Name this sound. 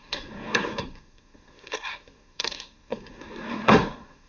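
drill press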